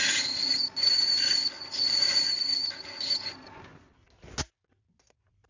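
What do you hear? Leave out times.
Lathe cutting tool cutting a V-groove into a metal pulley, squealing high-pitched in several stretches broken by short gaps.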